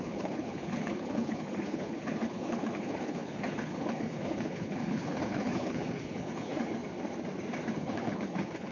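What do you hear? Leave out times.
Indonesian passenger train hauled by a KAI diesel locomotive.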